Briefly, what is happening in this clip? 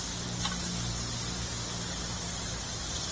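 Raw meat sizzling steadily on a hot gas grill's grates as more pieces are laid on.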